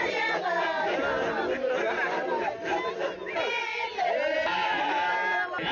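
Maasai men's voices chanting and calling out together during the jumping dance, several voices overlapping with swooping rising and falling calls.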